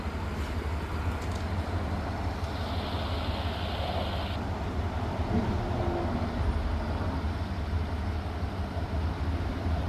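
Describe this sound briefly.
Toyota Tundra pickup idling with a steady low rumble.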